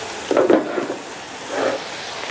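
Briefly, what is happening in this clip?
Chicken strips sizzling in oil on a hot steel flat-top griddle: a steady frying hiss.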